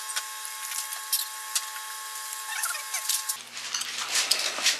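Scattered light clicks and rustles of food and packaging being handled, turning into a clear plastic bag crinkling as it is opened, over a steady faint hum.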